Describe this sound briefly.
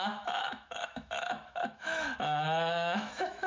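A man's wordless vocalising and laughing.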